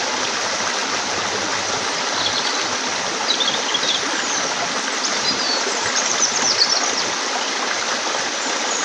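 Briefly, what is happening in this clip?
Steady rushing noise like running water.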